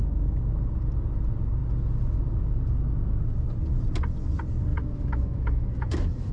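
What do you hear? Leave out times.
Mercedes Actros truck engine running with a steady low rumble heard from inside the cab.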